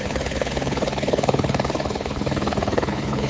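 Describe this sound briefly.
Helicopter running close by.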